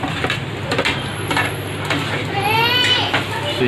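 A few light metallic clinks of a steel ladle against a plate and an iron kadhai, over a steady low hum. About three seconds in, a child's high-pitched voice calls out once.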